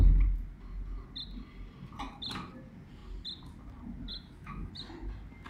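Canaries giving short, high single chirps, roughly one a second, with light clicks and rustles of birds moving in the cage. A low thump sounds near the start.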